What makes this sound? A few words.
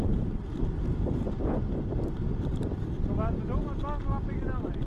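wind noise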